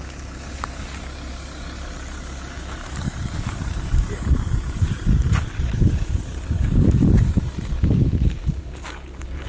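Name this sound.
wind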